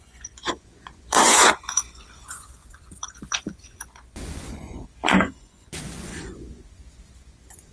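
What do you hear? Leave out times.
Scattered faint clicks, taps and rustles of slime supplies being handled: a small plastic container, glitter shaken into a glass tray of glossy slime, and sticky squishes of pink putty.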